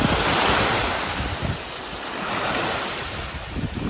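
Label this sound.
ocean waves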